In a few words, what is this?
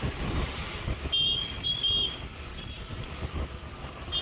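truck traffic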